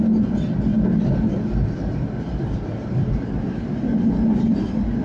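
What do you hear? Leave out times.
City tram running, heard from inside the passenger car: a steady low hum from the drive with the rumble of wheels on the rails.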